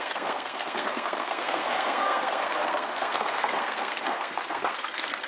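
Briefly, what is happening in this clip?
Several paintball markers firing reballs in rapid, overlapping strings of shots, a dense run of sharp pops with no pause.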